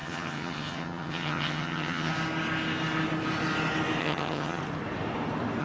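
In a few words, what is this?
powerboat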